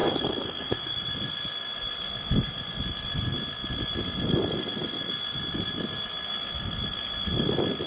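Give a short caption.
Railway level-crossing warning signal sounding its alarm, a steady high ringing tone that runs on without a break.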